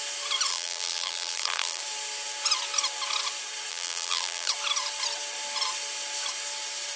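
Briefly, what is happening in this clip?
A metal spoon scraping and clinking against the inside of a small iron melting pot as it skims dirt and slag off molten scrap lead. The strokes come in short scratchy runs with pauses between them, over a steady hiss from the torch heating the pot.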